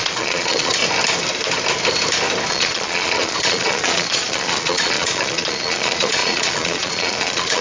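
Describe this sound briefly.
Atlas 7B metal shaper running under power, its ram stroking back and forth as the lathe bit planes a cut in aluminum. The machine runs steadily with regular clicks, typical of the ratcheting automatic table feed stepping the work over each stroke.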